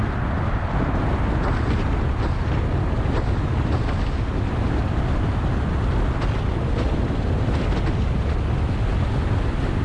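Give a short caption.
Car driving, with steady road and wind noise heavy in the low end and wind buffeting the microphone.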